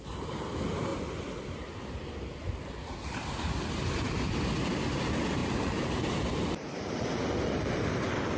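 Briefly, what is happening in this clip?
Small surf waves washing up and foaming onto a sandy beach, with sea breeze rumbling on the phone's microphone.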